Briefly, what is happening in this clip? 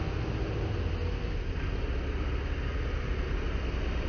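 A procession of diesel farm tractors driving past one after another, their engines running steadily at road speed, a low drone that swells and fades as each tractor goes by.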